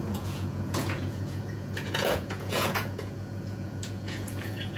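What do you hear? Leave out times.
Kitchen handling sounds: a few sharp knocks and clinks of dishes.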